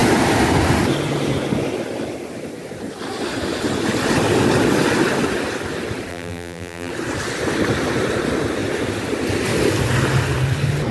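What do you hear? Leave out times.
Small Black Sea waves breaking and washing up a sand-and-shell beach.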